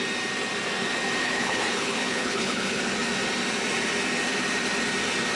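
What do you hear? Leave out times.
Xiaomi Roborock V2 robot vacuum running: a steady whooshing fan noise with a thin high whine on top.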